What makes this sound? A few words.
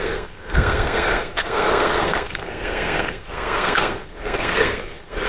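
breathing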